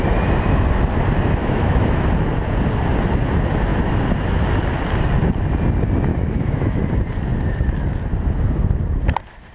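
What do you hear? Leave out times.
Loud, steady wind rushing over a helmet camera's microphone as a skydiver flies a parachute canopy in to land.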